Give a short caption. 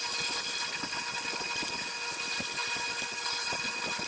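Wood lathe running steadily: a constant hum of several even tones over a rough hiss.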